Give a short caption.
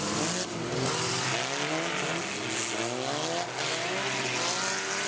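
Several demolition derby cars' engines revving at once, their pitches rising and falling over one another, with scattered short knocks from cars hitting each other.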